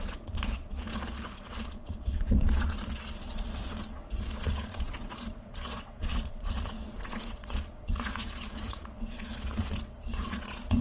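Moist salmon patty mixture being stirred and mashed with a spatula in a plastic bowl: irregular wet squelching strokes with the spatula scraping the bowl. A dull thump about two and a half seconds in is the loudest sound, with two smaller ones near the end.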